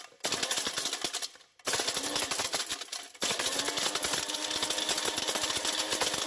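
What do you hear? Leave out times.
Personal bullet-style blender's motor running in several bursts while a plastic credit card is chopped, the card pieces clattering rapidly against the clear plastic cup.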